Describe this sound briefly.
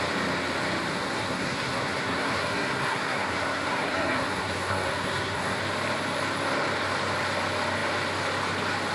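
Bandit whole-tree chipper running steadily under load, its engine and cutting drum chewing up a tree as chips blow out of the discharge chute. It is a loud, unbroken mechanical din.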